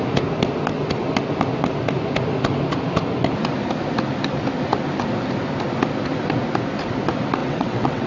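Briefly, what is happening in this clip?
A pestle pounding chilies and garlic in a coconut-shell bowl.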